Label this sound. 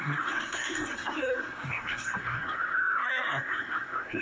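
diesel engine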